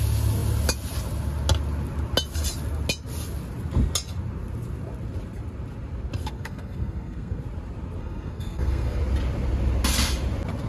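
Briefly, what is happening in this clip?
Street-food stall background.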